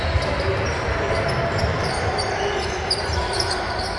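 Basketball bouncing on a hardwood gym court with players' footfalls during a game, with repeated low thumps that echo in the hall.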